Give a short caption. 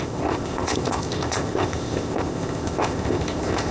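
Close-miked chewing of a live mud octopus, its tentacles still hanging from the mouth.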